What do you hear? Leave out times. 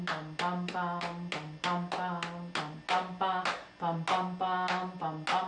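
A woman sings a syncopated short-long-short rhythm on a repeated 'bum' syllable, held on one steady pitch, over a steady beat of sharp hand taps.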